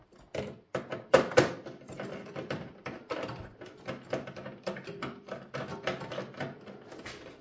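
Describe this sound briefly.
Screwdriver turning screws out of a motherboard inside a steel desktop PC case.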